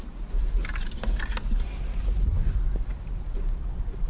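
Wind buffeting the phone's microphone, a steady low rumble, with a handful of short clicks and scrapes about a second in.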